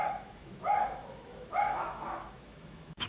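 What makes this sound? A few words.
dog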